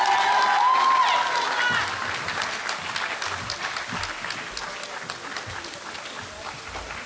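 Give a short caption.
An audience clapping.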